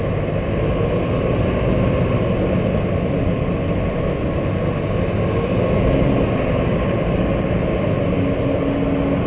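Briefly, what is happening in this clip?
Engine of a 4x4 driving slowly along a snow-covered track, a steady low rumble with the engine note shifting a couple of times.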